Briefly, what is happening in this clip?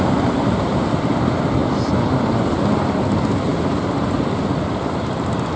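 Engines of several motorized outrigger fishing boats running steadily under way, a dense low mechanical drone.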